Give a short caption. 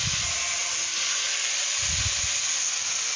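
Electric angle grinder smoothing the freshly cut rim of a plastic paint bucket: a steady high whine with the disc rubbing against the plastic.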